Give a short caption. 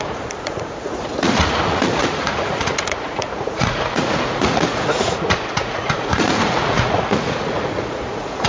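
Bruscella Fireworks aerial display: many sharp bangs of bursting shells in quick, irregular succession, over a continuous crackle.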